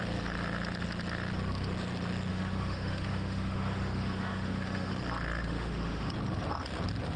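ATV (quad bike) engine running steadily, heard up close from the machine being ridden. About six seconds in its note changes and becomes uneven as the quad works over rough, rocky ground.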